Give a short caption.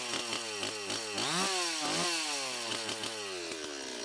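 Stihl 026 chainsaw's two-stroke engine, freshly rebuilt with a new Walbro carburetor kit and just tuned on its high and low mixture screws, running without bar and chain.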